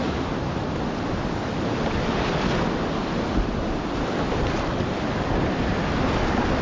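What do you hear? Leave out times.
Whitewater rapids rushing steadily and loudly close to the microphone.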